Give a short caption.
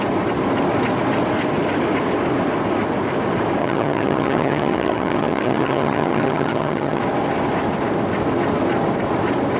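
ALCO 251 V12 diesel prime mover of an MLW FPA-4 locomotive running steadily and loudly, heard from the locomotive's roof, with the clatter of wheels on the rails.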